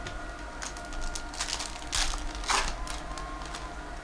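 Foil trading-card pack wrappers crinkling and cards rustling as they are handled, with light clicks throughout and two louder swishes a little past two seconds in.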